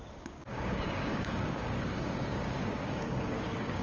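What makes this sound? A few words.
outdoor ambience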